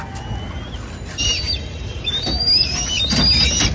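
Several birds chirping in short, high, overlapping calls that start about one and a half seconds in and grow busier, over a low steady rumble.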